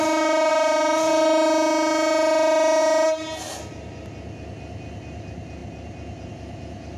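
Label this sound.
locomotive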